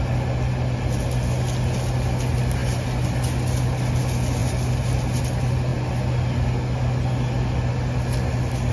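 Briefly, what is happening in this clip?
A steady low mechanical hum of a motor or engine running without change.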